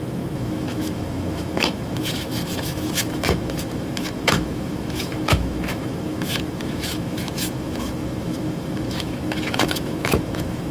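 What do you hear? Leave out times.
Trading cards handled in a stack, slid and flicked over one another one at a time, giving scattered sharp clicks over a faint steady hum.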